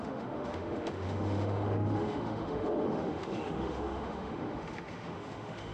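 Coolant being poured steadily from a plastic jug through a plastic funnel into a car's coolant expansion tank.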